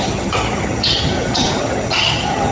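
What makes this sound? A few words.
ticking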